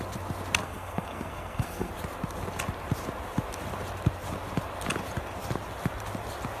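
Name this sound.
footsteps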